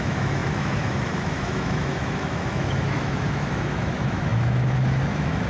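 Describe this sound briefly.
Steady city street traffic: cars and other vehicles running and passing, with a low engine hum and tyre noise.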